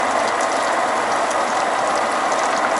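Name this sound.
boiling pot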